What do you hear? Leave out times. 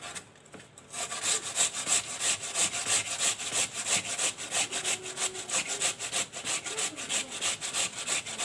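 Peeled raw potato grated on a stainless-steel box grater, each stroke a rasping scrape. A few slow strokes, a short pause.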